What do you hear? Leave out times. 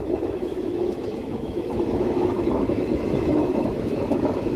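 Indian Railways train running along the track.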